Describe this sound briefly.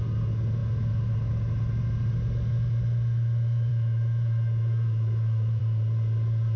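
Motorcycle engine running at steady revs while riding, a constant low drone, with bouts of low wind rumble on the microphone a few times.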